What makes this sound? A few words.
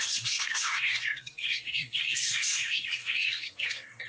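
budgerigar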